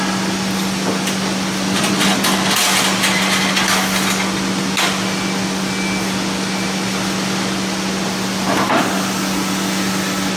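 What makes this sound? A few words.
pallet inverter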